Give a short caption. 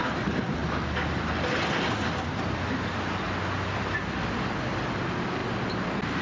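Passing road traffic, steady throughout: a DAF XF articulated lorry pulling a container trailer drives by with diesel engine and tyre noise.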